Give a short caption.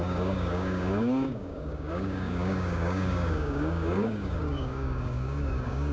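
Turbocharged mountain snowmobile engine revving hard through deep powder.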